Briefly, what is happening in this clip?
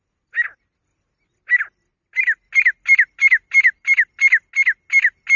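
Female grey francolin calling.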